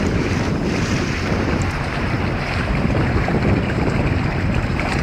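Wind buffeting the microphone: a steady, rough rumble with a hiss above it.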